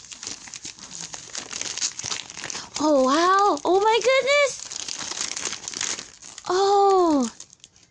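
Gift-wrapping paper crinkling and tearing as a present is torn open. A high voice twice lets out drawn-out, wordless exclamations, about two and a half and six and a half seconds in, and the rustling dies away about seven and a half seconds in.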